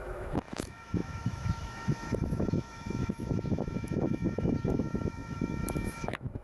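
Double-stack intermodal freight cars rolling slowly past with an uneven rumble and irregular clanks. From about a second in, a steady high tone of several pitches sounds together and cuts off sharply near the end.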